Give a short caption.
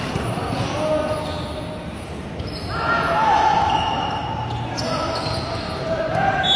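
Basketball game sounds: voices of players and onlookers calling out and talking, mixed with a ball bouncing on the hard court and scattered knocks.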